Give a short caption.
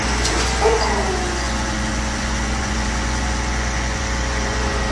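Engine of a truck-mounted hydraulic loader crane running steadily while the crane holds a stripped car body aloft.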